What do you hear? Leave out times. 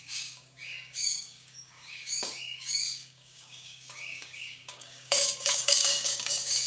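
Macaw chewing and crunching on a hanging chew toy with its beak: a busy run of small clicks, cracks and rattles.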